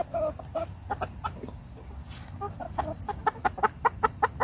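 Hens clucking softly. About three seconds in comes a quick, even run of short, sharp clucks, about six a second.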